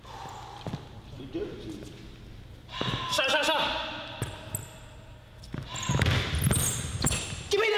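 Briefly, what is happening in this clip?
Basketball being dribbled on a hardwood gym floor, with indistinct voices of people in the gym.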